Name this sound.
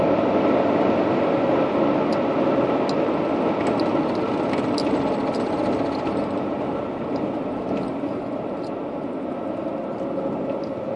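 car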